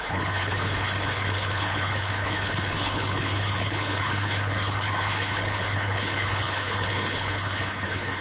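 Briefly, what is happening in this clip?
Motorcycle engine running under way, its pitch rising as it accelerates.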